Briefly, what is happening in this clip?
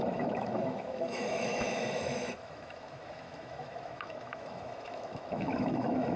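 Scuba diver breathing through a regulator underwater.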